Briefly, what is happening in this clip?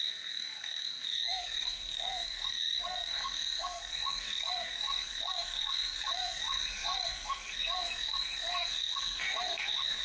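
A chorus of frogs calling.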